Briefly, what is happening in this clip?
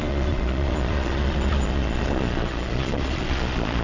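Steady drone of a sailboat's engine under way, heard through strong gusty wind on the microphone.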